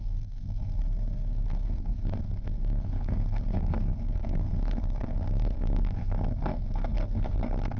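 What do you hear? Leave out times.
Heavy rumbling and rattling of a soapbox cart rolling over tarmac, picked up through a camera mounted on the cart, with frequent knocks from bumps in the road.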